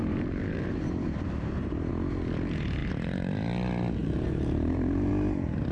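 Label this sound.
motorcycle engine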